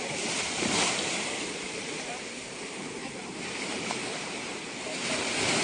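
Open-sea water washing and lapping, with wind buffeting the microphone in gusts that rise and fall.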